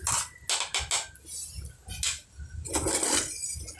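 A handful of sharp, irregular clicks and small cracks in the first two seconds or so, then a short rustle about three seconds in.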